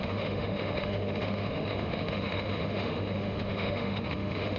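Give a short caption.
Steady drone of a light propeller aircraft's piston engine and propeller heard from inside the cockpit in flight, with a strong low hum that holds one pitch throughout.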